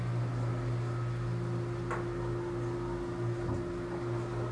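Residential elevator running with a steady motor hum as the car travels between floors, with two faint clicks along the way. The hum's higher tone cuts off near the end as the car stops at the landing.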